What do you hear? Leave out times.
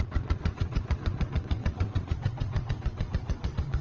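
Single-cylinder diesel engine of a công nông three-wheeled sand truck running under load, chugging with a rapid, even beat of firing strokes.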